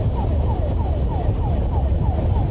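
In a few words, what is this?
siren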